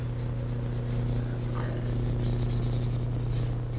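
A paintbrush scrubbing a thin gray oil-paint wash onto a reproduction whitetail antler, with a run of quick scratchy strokes in the second half, over a steady low hum.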